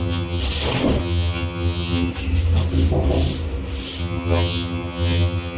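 Clothes being handled and put into the wash tub of a twin-tub washing machine, rustling, with a sharp knock about half a second in.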